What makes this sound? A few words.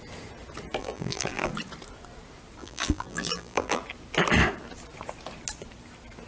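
handling noise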